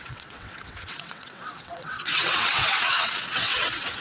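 Thin clear plastic bag crinkling as cups are taken out of it: one rustling burst about two seconds in, then a shorter one near the end.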